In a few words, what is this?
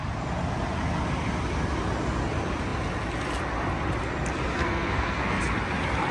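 road traffic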